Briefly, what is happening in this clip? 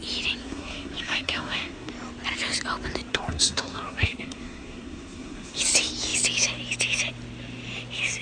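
A boy whispering close to the phone's microphone, in short hissy phrases, over a steady low hum.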